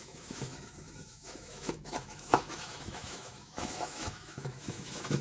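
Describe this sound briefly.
Hands handling a cotton baseball cap: soft fabric rustling and rubbing with scattered small clicks.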